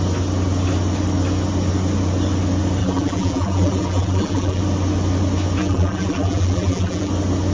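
Steady low hum and hiss of a Blackstone 36-inch griddle's propane burners running on high, baking a coat of seasoning oil onto the smoking steel top.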